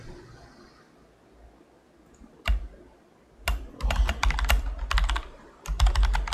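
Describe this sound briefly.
Typing on a computer keyboard: quick runs of key clicks.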